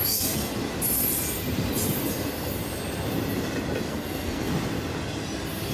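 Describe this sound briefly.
Double-stack intermodal freight train cars rolling past: a steady low rumble of wheels on rail. High-pitched wheel squeals and screeches come and go several times.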